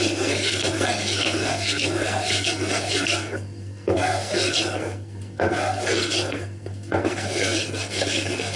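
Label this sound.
spoon stirring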